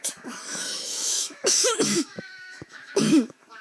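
A person coughing in harsh, voiced bursts: a long hissing breath first, then one coughing fit a bit under two seconds in and two more short ones near the end.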